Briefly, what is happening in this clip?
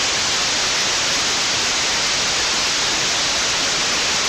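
Loud, even static hiss filling the webcam's audio track, with no singing or speech heard through it: the recording's sound is swamped by noise.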